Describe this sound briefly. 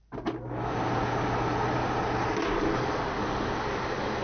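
Lakewood LPRW3 window fan switched on after a few clicks and knocks from handling its controls.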